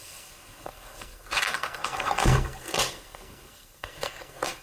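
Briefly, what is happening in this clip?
Close-up unboxing handling: a cardboard box and its white card insert scraping and rustling, and wire twist ties being worked loose, in scattered bursts of crinkles and clicks.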